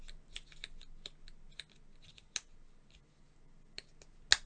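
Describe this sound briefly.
Irregular light clicks and taps of hands working with small hardware at a desk.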